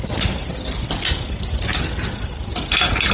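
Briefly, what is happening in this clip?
Boiled crawfish shell cracking and crackling as it is peeled apart by hand.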